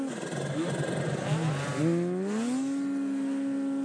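Snowmobile engine running at high revs in deep powder: the throttle backs off about a third of a second in, then the engine revs back up about two seconds in and holds a steady high pitch before backing off again at the end.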